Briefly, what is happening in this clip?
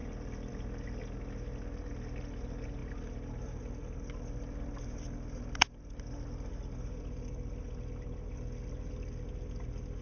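A reef aquarium's running water: a steady trickle and pour of circulating water over the steady hum of its pumps.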